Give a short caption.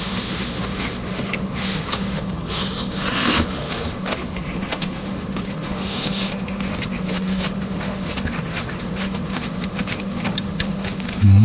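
Close-miked chewing of thin-sliced shabu-shabu beef and vegetables: many small wet mouth clicks and smacks.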